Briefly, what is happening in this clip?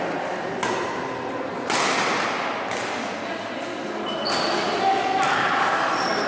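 Badminton rackets striking a shuttlecock during a rally: several sharp cracks.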